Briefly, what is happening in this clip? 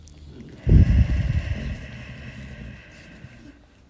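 Slow, paced breathing, in through the nose and out through the mouth.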